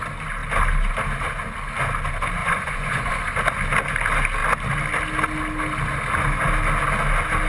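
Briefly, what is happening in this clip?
Steady, loud rush of wind on a deck-mounted GoPro's microphone, mixed with water hissing and splashing along the hull of a Laser sailing dinghy as it sails fast and throws spray off the bow.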